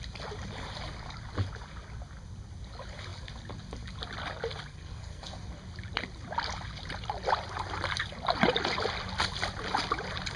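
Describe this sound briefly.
Kayak paddle blades dipping and splashing in calm water in irregular strokes, with water dripping off the blades, over a steady low rumble.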